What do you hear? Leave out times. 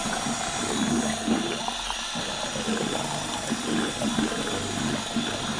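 Cordless drill running steadily with a paddle mixer, churning and sloshing liquid epoxy resin as metallic pigment is mixed into it in a plastic bucket.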